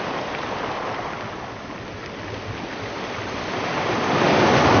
新社村, Fengbin Township - Small pier
Small pier, Sound of the waves, Very Hot weather
Zoom H2n MS+XY